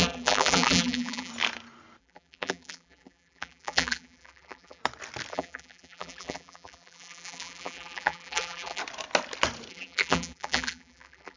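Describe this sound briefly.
A car tyre crushing objects one after another on concrete.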